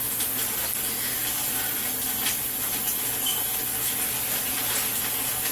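Steady background hiss, with a few faint rustles and small taps as a head scarf is wrapped over twisted hair and tied at the back.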